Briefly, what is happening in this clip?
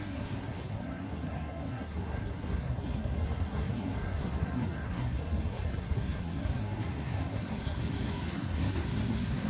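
CSX mixed freight train's cars rolling past close by: a steady heavy rumble from boxcars, autoracks and covered hoppers, with wheels clicking rapidly over the rail joints.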